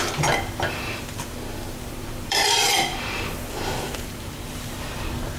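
Metal spoon stirring and scraping against a cooking pot of simmering curry: a few short strokes at first, then one louder scrape about two and a half seconds in.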